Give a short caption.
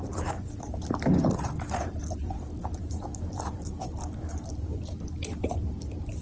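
A Great Pyrenees puppy chewing and crunching a slice of pear, with many small crunches and wet bites throughout over a low steady hum.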